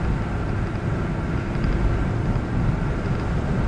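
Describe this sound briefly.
Car driving steadily along a paved highway: an even low rumble of tyres and engine, with a faint steady high hum over it.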